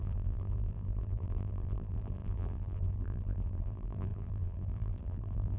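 Steady low rumble of a car's engine and tyres on the road, heard from inside the moving vehicle.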